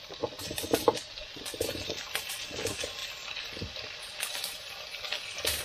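Beef burgers frying in a hot ridged grill pan, a steady sizzle with frequent small crackles and pops. In the first few seconds there are light knocks and clatters as chopped mushrooms and potatoes are pushed into the pan.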